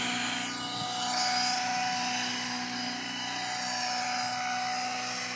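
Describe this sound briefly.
Nitro-powered 700-size RC helicopter's glow engine and rotor running at flight revs, a steady high-pitched whine over a buzzing engine tone.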